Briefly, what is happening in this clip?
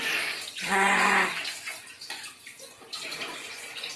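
Bathwater sloshing and trickling in a bathtub as a baby plays with plastic bath toys and a toy water spout.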